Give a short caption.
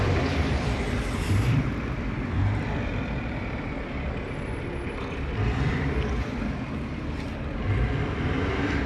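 Road traffic noise: a steady low rumble of passing vehicles, with engines now and then rising in pitch as they pull away.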